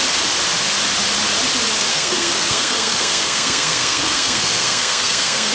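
A waterfall and spring spouts pouring water in a steady, unbroken rush.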